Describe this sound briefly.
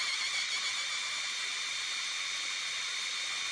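Radio-controlled desert buggy's motor and gears heard from on board, giving a loud, high-pitched whine that holds steady at speed.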